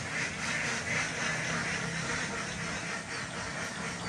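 Ducks quacking over and over against a steady hiss, with one clearer call near the end.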